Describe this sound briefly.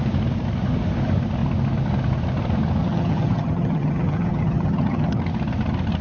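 Performance speedboats running past one after another at speed. Their engines make a loud, steady drone.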